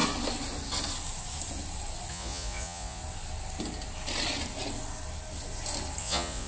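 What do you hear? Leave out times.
Chicken deep-frying in oil in an aluminium wok, the oil sizzling faintly and steadily, with several sharp clinks of a metal spoon against the wok as pieces are lifted out.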